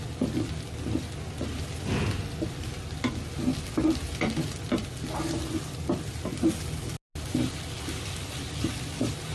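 Wooden spatula stirring and scraping soft scrambled eggs around a nonstick wok, with irregular light knocks against the pan over a low sizzle of frying.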